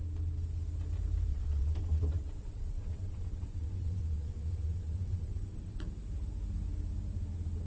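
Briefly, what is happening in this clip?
Vintage Unilift elevator running: a steady low rumble with a hum from the drive, and a few light clicks.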